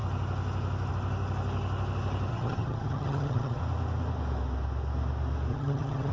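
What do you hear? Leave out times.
Old Chevrolet square-body dually pickup's engine running.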